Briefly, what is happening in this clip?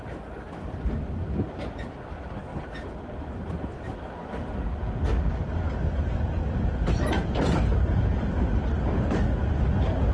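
Steam train under way: a steady rumble from the running train, with repeated clacks of the wheels over the rail joints.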